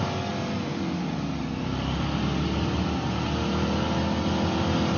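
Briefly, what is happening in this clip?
Chevrolet squarebody pickup's engine revving hard as the truck spins its tires climbing wet, slick granite rock.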